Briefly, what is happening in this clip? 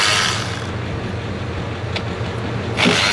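A power tool runs in two bursts.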